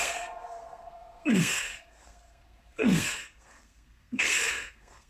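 A man's forceful, sigh-like exhalations, one with each back-extension repetition: four short breathy blasts about a second and a half apart, each dropping in pitch.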